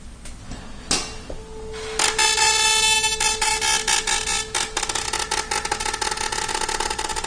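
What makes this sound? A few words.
tuning fork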